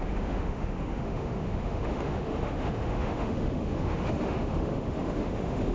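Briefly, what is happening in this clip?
Steady rushing wind on the microphone from a moving vehicle, with a low road rumble underneath.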